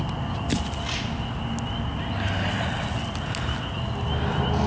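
A single sharp snap a little under a second in, with a fainter click about three and a half seconds in, over a faint steady background hum.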